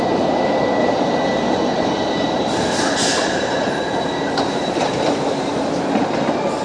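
A street tram passing close by, its steel wheels making a steady rolling rumble on the rails with a faint high whine. There is a brief high-pitched squeal about two and a half seconds in.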